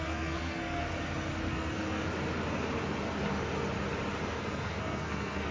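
Heavy diesel engine running steadily, with its deep hum and a wide hiss over it.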